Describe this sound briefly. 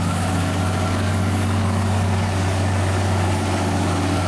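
Straight-piped six-cylinder diesel of a Claas Axion tractor running steadily under load while pulling a field cultivator.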